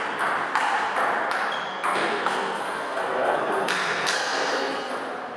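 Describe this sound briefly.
Table tennis ball clicking back and forth between paddles and the table in a series of rallies, with short pauses between points. Voices can be heard in the background.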